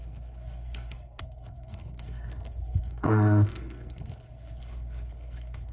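Hands handling and reposing a plastic action figure with a fabric cape: faint scattered clicks and rustling of the figure's parts and cape. About halfway through there is a short hum from the man.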